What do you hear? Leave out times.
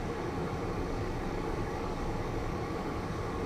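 Steady engine and airflow noise inside a small aircraft's cockpit in flight.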